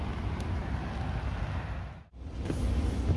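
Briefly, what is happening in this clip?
Low, steady rumble of a pickup truck's engine idling, heard from inside the cab, with scattered sharp clicks and knocks from interior trim being handled as the rear centre armrest is folded down.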